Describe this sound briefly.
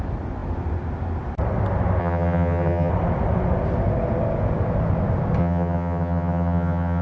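Steady rumbling background noise with a low hum inside a large metal storage building.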